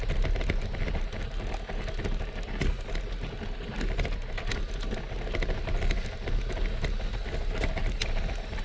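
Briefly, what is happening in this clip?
Road bike riding up a cobblestone climb: its tyres and frame rattle over the cobbles in a dense, irregular clatter, over a low rumble.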